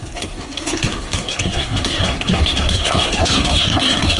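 Wire balloon whisk beating thick yogurt in a glass mixing bowl: quick repeated clicks and scrapes of the metal tines against the glass, faint at first and getting louder after about a second.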